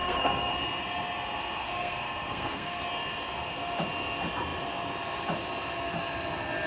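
Nishitetsu 9000 series electric train running, heard from inside the passenger car: several steady whining tones from its Toshiba hybrid-SiC VVVF inverter and enclosed induction traction motors over the rumble of the wheels, with a few short knocks from the track. Near the end a further, lower tone joins the whine.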